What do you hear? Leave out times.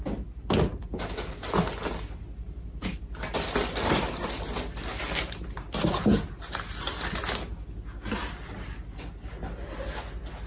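Plastic bags crinkling and rustling as a cardboard model kit box is unpacked, with a few soft knocks.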